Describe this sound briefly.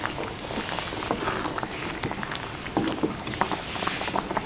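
Wooden spatula stirring a pan of thick coconut-milk curry: the liquid sloshes, with scattered light knocks and scrapes of the spatula against the pan.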